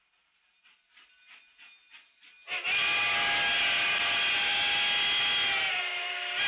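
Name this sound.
steam locomotive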